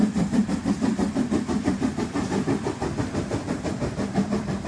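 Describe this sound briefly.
Narrow-gauge steam train passing close by, its wheels clattering rhythmically over the rail joints.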